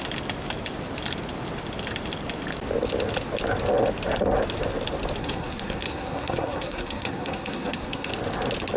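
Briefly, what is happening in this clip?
Underwater handling noise from a speargun and its catch: scattered sharp clicks and knocks.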